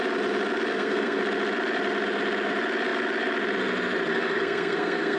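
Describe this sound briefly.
Radio-controlled toy tank's sound unit playing a steady simulated tank engine.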